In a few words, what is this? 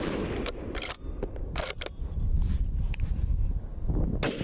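rifle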